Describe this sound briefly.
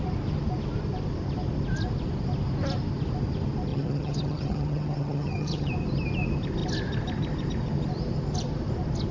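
Outdoor ambience: a steady low background noise and a faint, steady high drone.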